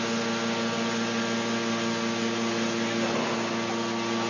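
Hydraulic deep-drawing press running, a steady multi-tone machine hum from its pump and motor. About three and a half seconds in the tone shifts and a higher whine joins.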